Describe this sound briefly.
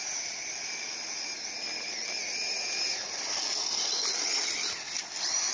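A 1/10-scale Tamiya TL01 rally car with an Inix 10T brushless motor driving on loose gravel. Its high motor whine rises and falls over and over with the throttle, over the hiss of tyres and gravel being sprayed.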